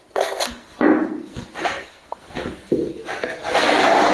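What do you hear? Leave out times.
Steel smoothing trowel scraping and knocking against a plastic bucket as gypsum plaster is scooped onto it, in a run of short, irregular scrapes.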